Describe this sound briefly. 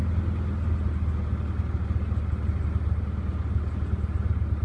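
Aircraft engine noise: a loud, steady low drone with a fast, even flutter that holds unchanged.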